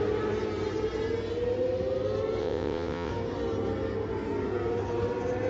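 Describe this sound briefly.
Several small winged dirt-track race cars running laps together: their engines make a steady high drone whose pitch wavers up and down as the cars go around the oval.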